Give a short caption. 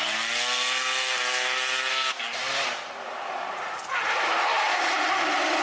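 FD Mazda RX-7 drift car's engine revving hard under throttle while its tyres squeal through a drift.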